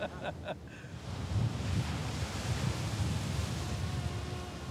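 Surf breaking on the beach and wind buffeting the microphone. From about four seconds in, a faint steady hum comes in from a camera drone's propellers as it hovers out over the water carrying a bait line.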